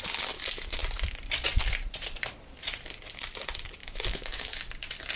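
Small plastic bags of diamond-painting drills crinkling and rustling as they are handled and sorted, with irregular crackles and little clicks that ease off briefly about two and a half seconds in.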